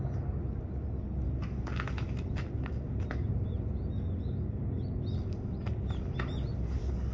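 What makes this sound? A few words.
birds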